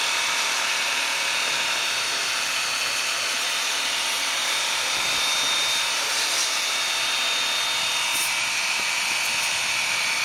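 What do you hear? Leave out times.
WORX Hydroshot 40-volt cordless pressure washer running steadily as it sprays: a high, whining electric motor and pump over the hiss of the water jet. It kicks on abruptly.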